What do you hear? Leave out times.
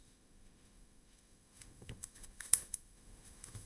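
Homemade pink glue slime being stretched and squished by hand, giving off irregular small pops and crackles.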